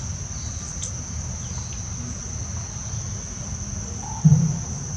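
Insects droning steadily at one high pitch, with two brief low thumps near the end.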